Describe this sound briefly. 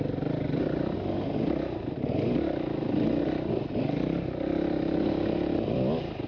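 The rider's own dirt bike engine, heard up close, running steadily as it is ridden along a trail. Its pitch rises and falls with the throttle.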